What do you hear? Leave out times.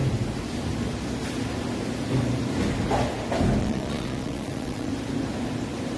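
Steady hiss and hum of a large injection molding machine cell running with its multi-axis takeout robot, with a few short knocks.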